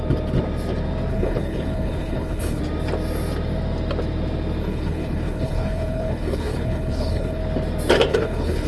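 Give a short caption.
Kioti DK6010 tractor's diesel engine running steadily to drive the KB2485 backhoe's hydraulics, with a hydraulic whine that comes and goes as the arm moves.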